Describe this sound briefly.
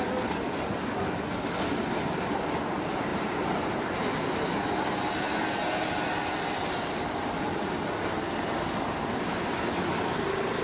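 Street noise dominated by a modern articulated tram rolling past close by on its rails.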